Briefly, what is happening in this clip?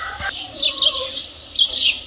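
Small birds chirping.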